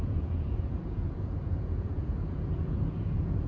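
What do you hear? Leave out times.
A steady low rumble, with a few faint ticks scattered through it.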